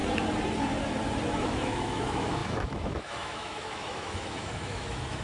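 Motor vehicle engine and traffic noise, steady, with a sudden change in the sound about two and a half seconds in.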